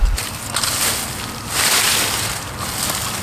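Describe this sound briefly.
Garden fork raking and dragging dry hay and compost across a compost pile.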